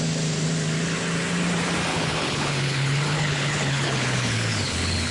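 Pulling tractor's engine running hard while it drags the weight sled, a loud steady drone. Its pitch sinks slowly, then drops more sharply about four seconds in.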